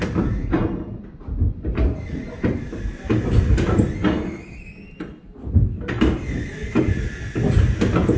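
Steel wheels of a towed, unpowered streetcar rolling slowly on the carbarn track, with irregular clunks and knocks and thin wheel squeals that slide up and down in pitch.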